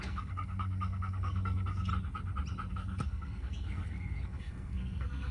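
A dog panting quickly and evenly with its tongue out, winded from running around. The panting stops for about a second past the middle, then starts again.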